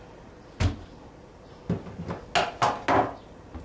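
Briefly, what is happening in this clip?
Sharp knocks and taps from handling herring and a knife on a wooden cutting board.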